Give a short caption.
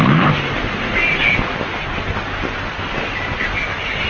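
Old sedan's engine revving in several surges as the car is driven off the road into brush.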